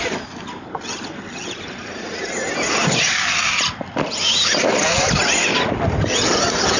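Radio-controlled monster truck's motor whining up and down with the throttle, with its tyres scrabbling on loose dirt. A few sharp knocks about halfway through as the truck lands from a ramp jump.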